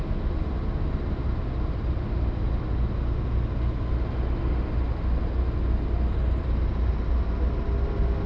leipzig, main station, track 10, train driving in
atmosphere at leipzig main station - distant announcement, passengers pass by, a train driving in
soundmap d: social ambiences/ listen to the people - in & outdoor nearfield recordings
15 June 2009, ~10:00